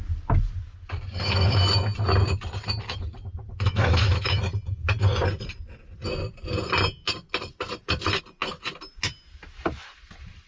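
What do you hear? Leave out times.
Metal cookware being handled: an enamel kettle, its hanging chain and a steel mug clinking and rubbing, with a stretch of rattling.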